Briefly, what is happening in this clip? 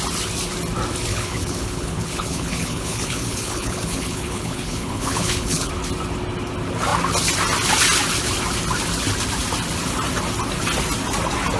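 Water trickling and sloshing in a plastic tub with a husky sitting in it, water spilling over the rim.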